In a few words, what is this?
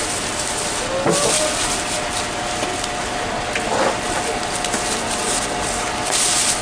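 knife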